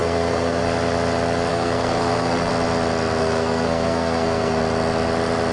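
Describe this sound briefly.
Paramotor engine and propeller running steadily in flight.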